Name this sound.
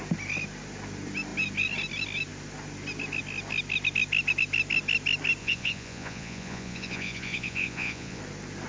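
animal calls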